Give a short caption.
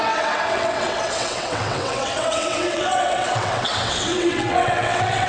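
Basketball being played on a hardwood gym floor: short, high sneaker squeaks come again and again, and the ball bounces, all echoing in the hall.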